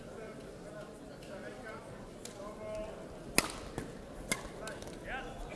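Badminton rackets striking a shuttlecock during a rally: one sharp, loud hit about halfway through, then two quicker, lighter hits, over the murmur of a busy sports hall.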